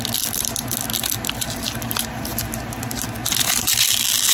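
Clear plastic protective film being peeled off a phone case right against the microphone. It crackles in quick irregular clicks, then gives a louder, longer tearing rip near the end.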